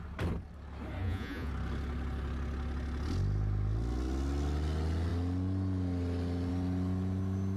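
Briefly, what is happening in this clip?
Diesel dually pickup engine heard from outside by the rear wheels.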